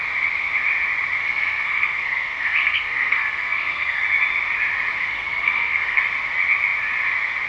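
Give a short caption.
Night-time ambient soundscape of an Apple Vision Pro environment.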